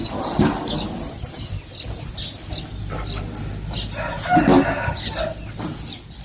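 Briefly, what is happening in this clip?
Elephants moving about on straw-strewn dirt: scattered rustling and flapping sounds.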